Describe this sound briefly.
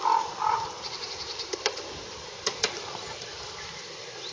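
Male great spotted woodpecker pecking at tree bark with its bill while foraging: irregular sharp taps, sometimes in quick runs, not a drumming roll.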